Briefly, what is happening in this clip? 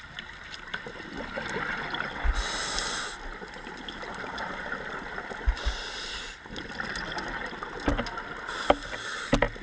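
Scuba diver breathing through a regulator underwater.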